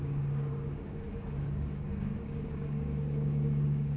Maribor, Pohorie ropeway station - pole resonating
the resonant poles of the Pohorje ropeway can be heard all over the place. it also seems to be a popular place for downhill bikers, many of them are rushing down the hills. nature is in a rather bad shape here.
(SD702, DPA4060)